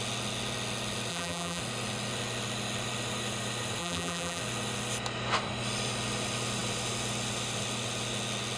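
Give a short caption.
Handheld fiber laser welding galvanized steel with carbon steel filler wire.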